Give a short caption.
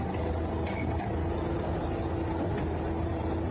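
Heavy diesel engine of a Hyundai crawler excavator running steadily with a constant hum as the machine drives up the ramp onto a lowboy truck trailer.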